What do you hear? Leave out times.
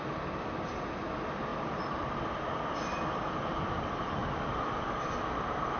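Train running alongside a station platform.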